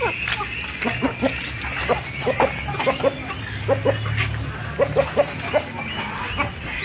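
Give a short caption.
Farmyard chickens clucking: short clucks in quick runs, over a steady high drone and a low hum.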